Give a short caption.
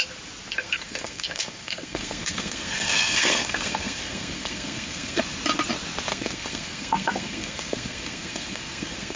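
Food sizzling in a pan over an open fire, with scattered sharp clicks and clinks.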